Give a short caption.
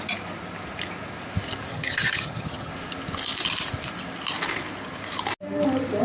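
Crisp fried cracker being bitten and chewed close to the microphone: a handful of sharp crunches.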